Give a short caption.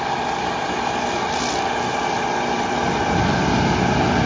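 Tractor engine working under load with a Vigolo TST280 flail mulcher's rotor spinning and mulching love grass: a steady whine over the engine's rumble.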